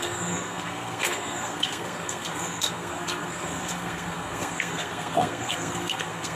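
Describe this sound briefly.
Eating sounds, with scattered sharp clicks of utensils on plates and chewing, over a steady low mechanical hum like a motor running.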